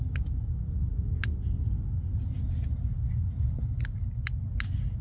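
A few short, sharp plastic clicks from a rechargeable hand warmer, its power button pressed and its case handled while it is being switched on, over a steady low rumble.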